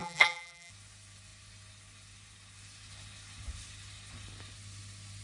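Applesauce sizzling softly in a hot nonstick frying pan, a steady hiss over a low hum, with two sharp knocks about half a second in.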